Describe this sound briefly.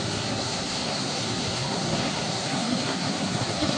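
Small waterfall spilling over rocks into a pool: a steady rush of water that grows louder as it gets nearer.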